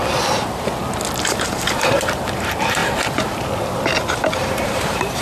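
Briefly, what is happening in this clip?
A knife cutting through a crisp bacon-wrapped meat pie and scraping on a wooden plate: faint, scattered crunches, clicks and scrapes.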